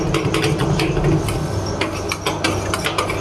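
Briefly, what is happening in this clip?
Steel spatulas chopping and scraping ice cream mix on a frozen steel cold plate for rolled ice cream: rapid, irregular clacks and scrapes of metal on metal.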